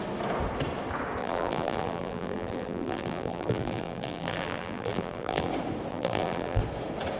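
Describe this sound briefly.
Scattered sharp taps of wooden chess pieces set down on a wooden board and a chess clock's button pressed, over background voices.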